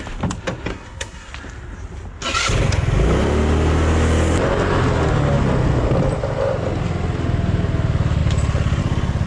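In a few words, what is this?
motor scooter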